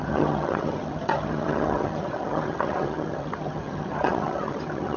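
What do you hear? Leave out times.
Tennis ball being hit back and forth with rackets on a hard court.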